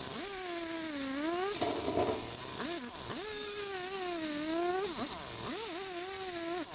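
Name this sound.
chainsaw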